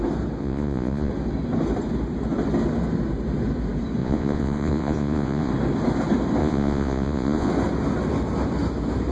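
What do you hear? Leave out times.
Freight cars of a CSX train rolling past close by: a steady, unbroken noise of steel wheels on rail.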